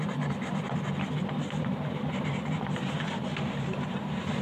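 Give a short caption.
Colored pencil scratching steadily across paper as a coloring page is shaded.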